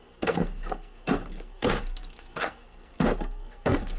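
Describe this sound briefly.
A metal spoon clinks and scrapes against a plastic bowl as powdery freezer frost is scooped and knocked off.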